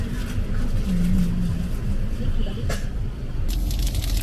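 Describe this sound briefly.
Steady low rumble of road traffic.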